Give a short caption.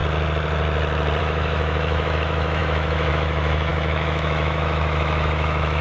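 Fordson Super Major's four-cylinder diesel engine running steadily while pulling a mounted plough through the soil.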